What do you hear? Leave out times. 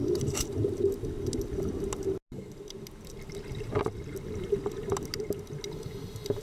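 A scuba diver breathing through a regulator underwater, heard muffled.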